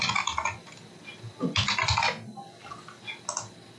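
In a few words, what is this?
computer keyboard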